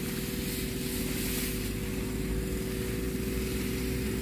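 Small engine of a power sprayer running steadily with an even hum, under the hiss of the spray from the hose nozzle.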